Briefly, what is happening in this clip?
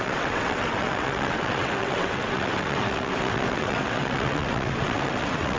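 Ocean surf breaking against jetty rocks, with wind on the microphone: a loud, steady rush.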